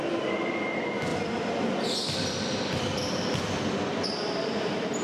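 Shoes squeaking on an indoor court floor, short high-pitched squeals again and again, over the steady hubbub of a sports hall.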